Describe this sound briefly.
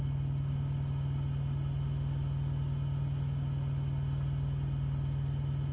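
A steady low hum, unchanging throughout, with fainter steady overtones above it.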